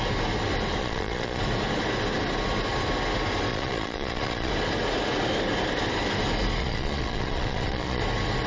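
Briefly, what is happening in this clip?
Steady rush of air over the ASW 20B sailplane's canopy and fuselage, heard inside the cockpit in flight, with no engine.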